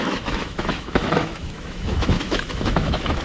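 Mountain bike riding fast down a rough dirt trail: continuous tyre noise over dirt and leaf litter, with frequent sharp clatters and knocks from the bike over bumps and roots.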